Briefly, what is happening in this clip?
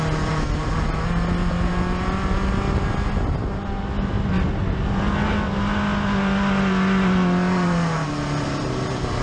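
Four-cylinder dirt-track race car's engine running hard, heard from inside the cockpit.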